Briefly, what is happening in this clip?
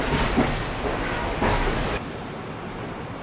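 Heritage railway passenger coach rolling along the track, heard from inside: a steady rumble with irregular clacks and knocks from the wheels and carriage.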